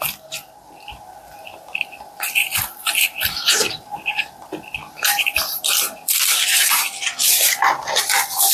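Close-miked chewing of a mouthful of McDonald's barbecue bacon Angus burger: irregular wet mouth clicks and soft crunches, sparse at first and denser and louder later on. Near the end, hands rustle in the cardboard burger boxes.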